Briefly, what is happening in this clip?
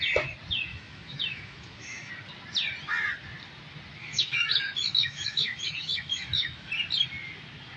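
Birds chirping and calling.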